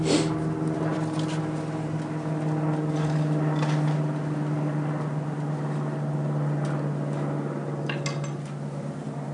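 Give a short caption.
Pallet-wood pieces knocking and clinking against the steel ammo-can stove as they are pushed into its firebox.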